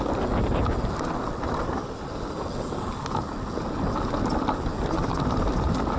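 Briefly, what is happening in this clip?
Mountain bike riding fast down a rocky dirt trail: tyres crunching over gravel and stones, with frequent knocks and rattles from the bike and steady wind noise on the microphone.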